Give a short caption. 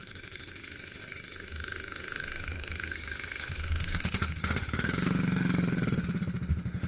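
Racing lawn mower's small single-cylinder petrol engine being got going after hard starting: a run of irregular low thumps.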